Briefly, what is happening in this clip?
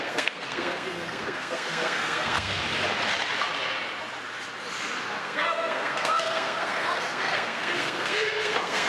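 Ice hockey play in a large arena: skates scraping on the ice, with stick and puck knocks and thuds against the boards, and players' voices calling out now and then.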